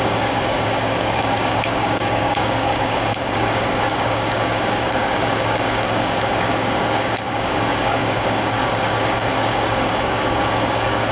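Scattered small clicks and taps of the parts of a gas blowback rifle's trigger assembly being handled and fitted together, about a dozen at irregular intervals, the sharpest about seven seconds in, over a steady low hum.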